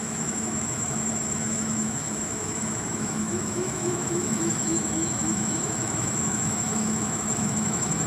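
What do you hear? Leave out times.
Outdoor ambience.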